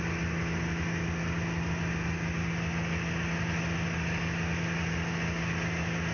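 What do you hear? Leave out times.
Car ferry's engines running steadily underway: a constant low hum under an even rushing noise of wind and water.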